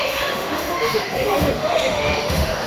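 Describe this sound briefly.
A basketball bouncing on a hardwood gym court among players' and spectators' voices.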